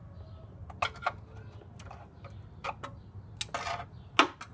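Channel-lock pliers clicking and knocking against the transmission's stuck inspection plate as it is forced down. There are about eight short, sharp clicks at uneven intervals, and the plate does not come loose.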